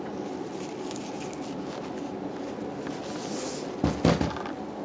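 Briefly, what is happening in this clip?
Paper gift bag rustling and crinkling as cats nose and paw at it, with a few sharp knocks.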